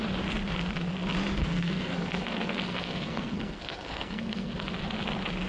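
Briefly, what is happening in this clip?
Bike tyres rolling over a dirt and gravel trail, a steady crackling rumble, with a low hum that wavers slightly in pitch.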